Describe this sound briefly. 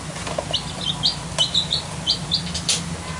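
Young chicks peeping: about ten short, high, downward-sliding peeps in quick runs, with a few sharp clicks.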